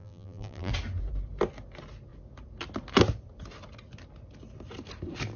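Cardboard toy box being handled, its printed sleeve sliding off the brown inner box: cardboard scraping on cardboard, with several knocks, the loudest about three seconds in.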